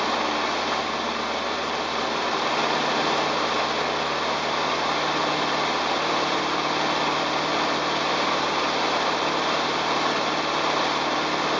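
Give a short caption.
Jodel DR1050 light aircraft's four-cylinder piston engine and propeller running steadily under power, with air rushing past, through the take-off and climb. Heard from inside the cockpit, with an even engine drone beneath the noise.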